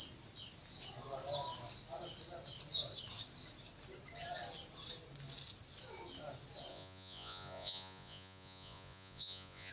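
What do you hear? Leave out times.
Red-vented bulbul nestlings begging to be fed.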